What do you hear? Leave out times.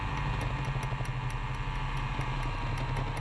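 Magni M-22 Voyager gyroplane's engine and pusher propeller running steadily in flight, heard from on board.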